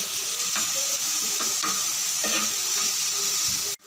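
Chicken keema sizzling as it is dry-fried (bhuna) on a flat tawa griddle, with a metal spatula scraping and stirring it about once a second. The sound cuts out abruptly near the end.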